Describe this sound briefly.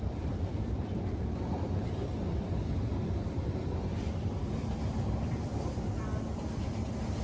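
Kawasaki C151 MRT train with permanent-magnet synchronous traction motors running along the line, heard from inside the car: a steady rumble of wheels on rail with a faint, even motor whine.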